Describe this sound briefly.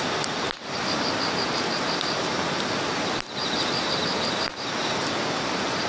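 Hardwood fire crackling in an open fire pit.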